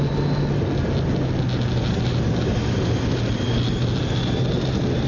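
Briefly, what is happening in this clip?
Kawasaki GPZ900R's inline-four engine running under way, its pitch rising and falling with the throttle through the bends, with a higher whine that climbs several times. Heavy wind noise on the microphone runs under it.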